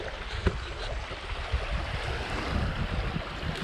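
Wind rumbling on the microphone over a steady wash of wind and waves on the shore, with a few faint ticks.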